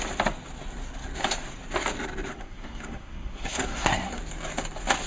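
Pages of a paper instruction booklet being flipped by hand: several short, separate rustles over a steady low hum.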